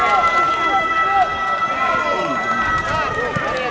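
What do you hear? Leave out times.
Footballers shouting and calling to each other during play, several voices overlapping in short calls.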